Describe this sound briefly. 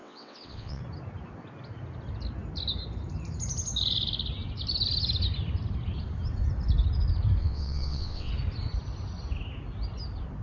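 Songbirds singing and chirping in quick scattered phrases.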